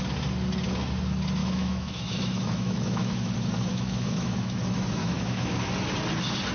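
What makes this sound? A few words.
rally car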